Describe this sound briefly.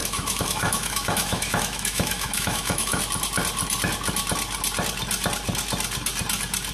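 Metal whisk beating a thin, oily liquid in a small stainless steel pot, a fast, steady clinking against the metal.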